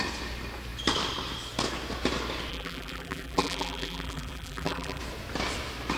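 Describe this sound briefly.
Tennis play.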